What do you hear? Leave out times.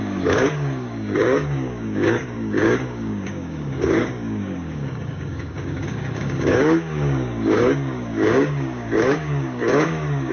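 Yamaha RD350's air-cooled two-stroke parallel-twin engine, freshly started, being blipped on the throttle over and over.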